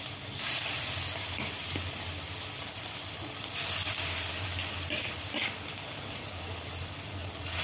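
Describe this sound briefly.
Corn pakora batter deep-frying in hot oil in a wok: a steady sizzle that swells louder a few times as more batter goes in, with a few sharp clicks scattered through it.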